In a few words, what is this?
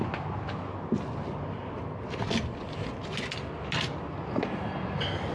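knocks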